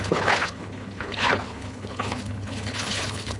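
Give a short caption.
Blast-loosened chunks of very hard fibre-reinforced concrete crunching and scraping as they are handled, with a steady low machine hum underneath.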